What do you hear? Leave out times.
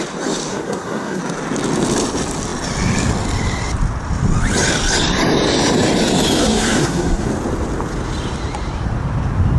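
Arrma Kraton EXB 1/8-scale RC truggy with a Max6 brushless system being driven over rough ground, its tyres and chassis making a steady rough scraping noise.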